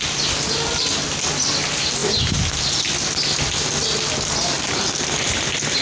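Rain pattering and dripping steadily on a wet street, with many small scattered high ticks, and a soft low thump about two and a half seconds in.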